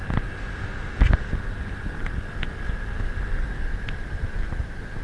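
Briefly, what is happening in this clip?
Steady engine and travel noise from a moving vehicle, with wind buffeting the microphone and a few sharp knocks or rattles.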